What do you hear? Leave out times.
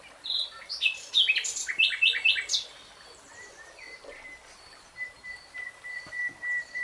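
Songbirds singing.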